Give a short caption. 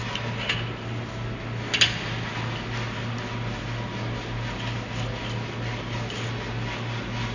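A steady, low mechanical hum that pulses evenly, with a few short sharp taps.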